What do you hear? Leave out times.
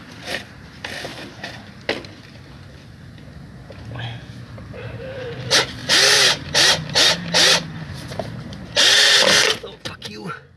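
Cordless drill driving a screw into a wooden board.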